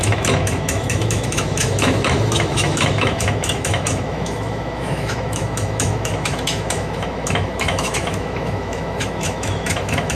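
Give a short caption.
Metal fork beating eggs and tapioca flour in a ceramic bowl, a quick, continuous run of clinks and scrapes as the tines strike the bowl.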